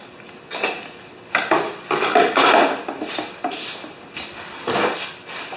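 Irregular clattering and knocking of hard objects being handled, several sharp clanks close together, loudest between about one and a half and two and a half seconds in.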